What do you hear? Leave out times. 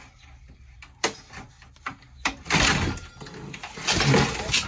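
Clicks, knocks and metallic clatter from a sheet-metal RV converter housing and a replacement power-supply board being handled and fitted by hand.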